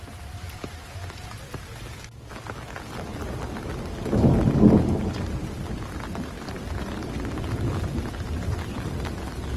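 Steady rain falling on foliage and ground, louder after about two seconds in. A low rumble swells about four seconds in and then eases back under the rain.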